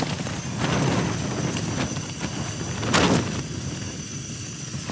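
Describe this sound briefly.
Gusty mountain wind buffeting the microphone, a rough rumble that swells and eases, with a couple of brief stronger gusts.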